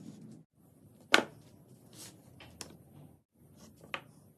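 Wooden parts handled and set down on a hard table: a few sharp knocks of wood on wood and tabletop, the loudest about one and a half seconds in.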